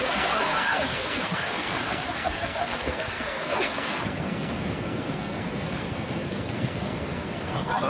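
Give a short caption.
Surf washing up a beach.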